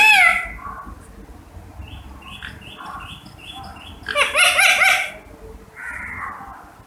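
Indian ringneck parakeet calling: a loud burst of arching, screechy notes near the start, a few short high chirps, then another loud burst of rapid arching notes about halfway through, and a softer call near the end.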